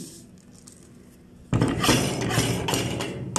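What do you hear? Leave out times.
A hand-cranked metal meat grinder turning and crushing chocolate wafers.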